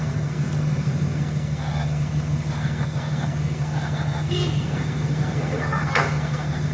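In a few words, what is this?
car engine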